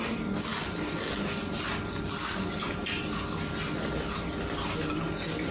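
Hot Cheetos being chewed and picked by hand out of glass bowls: scattered short crunches and rustles.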